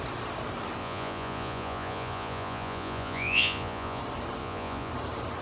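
Great crested flycatcher giving a single loud, rising whistled 'wheep' call about three seconds in. Faint short high ticks come and go in the background.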